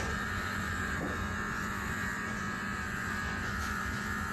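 Electric hair trimmer running with a faint, steady buzz as it trims the short hair at the side of the head. A small tick comes about a second in.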